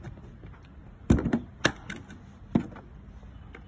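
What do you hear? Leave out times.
Irregular plastic clicks and taps as the louver slats of a Mercedes W166 ML/GL rear AC vent grille are snapped into the housing by hand and with a small flat screwdriver.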